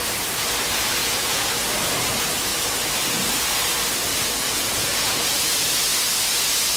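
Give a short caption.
Loud, steady rushing roar of a refinery fire fed by a ruptured high-pressure crude oil pipe, mixed with the hiss of fire hose water streams.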